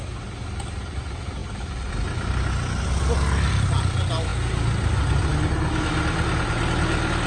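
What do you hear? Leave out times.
A medium-size bus's diesel engine working hard as it pulls the bus off the soft roadside edge and back onto the road.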